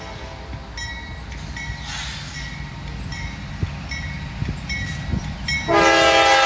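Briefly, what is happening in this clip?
CSX freight locomotive's multi-chime air horn sounding a long blast, a short one and another long blast.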